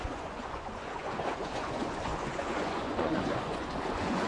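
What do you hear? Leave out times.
Small sea waves washing and splashing over shoreline rocks, with wind buffeting the microphone in gusts.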